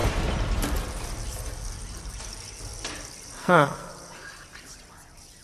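Rocket launch rumble and hiss dying away over about three seconds, leaving near quiet.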